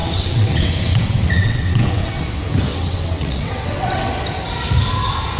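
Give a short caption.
Basketball bouncing on a hardwood gym floor during play.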